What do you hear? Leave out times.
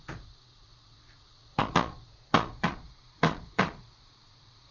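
Yellow paint shaken from a small container splatting onto the paint-covered paper board in a series of sharp smacks, mostly in pairs, about nine in all, the last a little apart from the rest.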